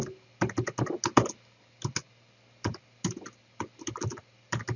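Computer keyboard typing in short, irregular runs of keystrokes with brief pauses between them.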